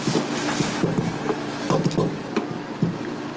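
Top shell sea snail shell and meat handled against a cutting board: a few sharp knocks and clicks over a steady low hum.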